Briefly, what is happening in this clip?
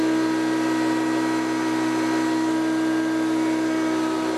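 Hoover Turbopower U1050 upright vacuum cleaner running, pushed back and forth over carpet; its motor gives a steady, even whine.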